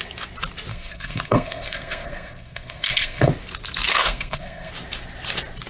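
Foil wrapper of a trading-card pack being torn open: a few short rips with crinkling, the loudest about a second in and again between two and a half and four seconds in.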